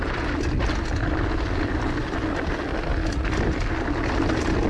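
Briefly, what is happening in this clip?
Mountain bike rolling fast along dirt singletrack: a steady rumble of knobby tyres on dirt and wind noise, with many small knocks and rattles from the bike over bumps.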